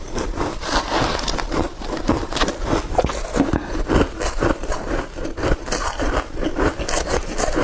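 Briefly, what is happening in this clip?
Shaved ice being chewed close to the microphone: a dense, continuous run of small crunches and crackles as the ice breaks up in the mouth.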